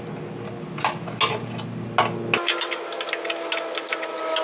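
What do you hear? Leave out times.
Ratchet wrench clicking as it runs in the bolts that mount the engine to the tractor.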